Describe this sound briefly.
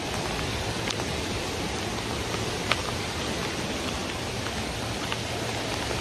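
Steady hiss of rain together with the rush of a creek running high in flood, with a few sharp ticks scattered through.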